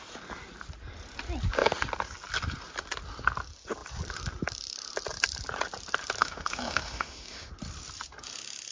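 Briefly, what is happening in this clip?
Footsteps on a rocky, gravelly dirt trail, a scatter of irregular crunches and clicks.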